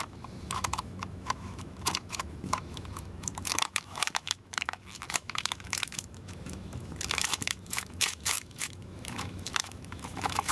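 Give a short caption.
Banana Republic chukka boots stomping and grinding empty clear plastic shrimp containers against concrete: a continuous run of sharp plastic cracking and crinkling as the thin trays crush and split underfoot.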